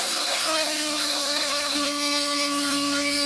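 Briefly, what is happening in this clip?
Electric plunge router switched on and spinning up.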